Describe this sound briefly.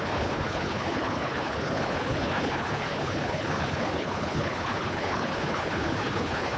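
Heavy thunderstorm downpour.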